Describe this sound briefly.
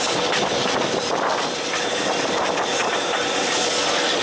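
Passenger train running along the track, a steady loud rush of wheels on rails and air heard through an open carriage window.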